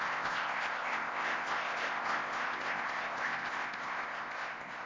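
Crowd applauding: many hands clapping in a dense, steady patter that eases off near the end.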